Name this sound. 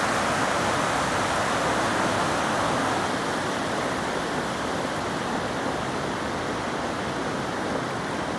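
flowing water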